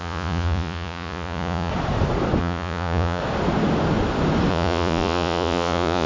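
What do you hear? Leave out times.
Ocean swell surging and washing over the rock ledge below, with wind buffeting the microphone.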